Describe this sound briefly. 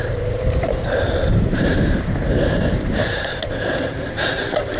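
Mountain bike rolling over a dirt trail.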